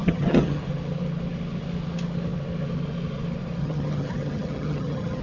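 Boat motor idling steadily in neutral, with a few brief knocks in the first second.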